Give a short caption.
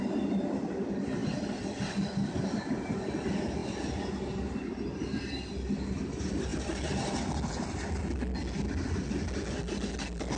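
Freight train of autorack cars rolling steadily past: loud, continuous rumble and clatter of steel wheels on the rails, with high wheel squeal coming and going.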